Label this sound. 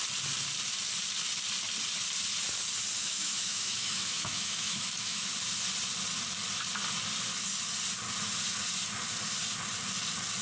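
frying food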